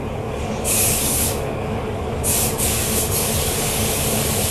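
Steady low hum and rumble of background noise with a faint hiss above it that cuts in and out.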